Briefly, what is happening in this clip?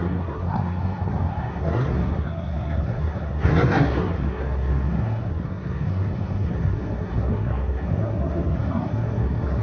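Monster truck engines revving hard and racing, loud and rising and falling in pitch.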